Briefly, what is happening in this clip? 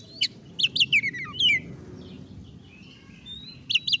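Oriental magpie-robin singing in full voice.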